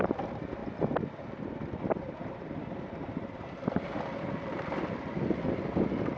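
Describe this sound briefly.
Wind buffeting the microphone while moving along a rough dirt road.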